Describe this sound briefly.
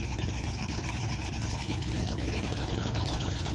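ATK 351 Windsor V8 crate motor in a 1983 Ford F-150, fitted with Edelbrock Pro-Flo 4 fuel injection, a Howard cam and Tri-Y headers, idling steadily. It runs with its exhaust still to be done.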